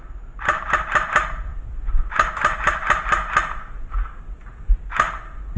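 Airsoft pistol firing in quick strings of sharp pops: a single shot, then four in a row, then six in a row at about four a second, then one more shot. Each pop rings briefly off the hard walls around it.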